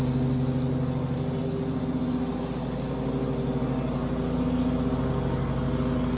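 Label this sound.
lawn mower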